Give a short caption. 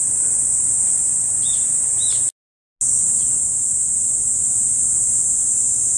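Dense, steady chorus of insects, a shrill high buzz.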